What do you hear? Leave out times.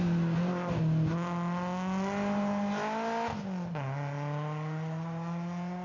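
BMW E36 race car's engine running hard as the car passes and pulls away.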